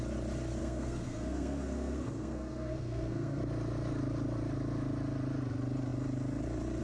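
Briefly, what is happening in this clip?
ATV engine running at low trail speed, a steady low drone that shifts in pitch a few times as the throttle changes.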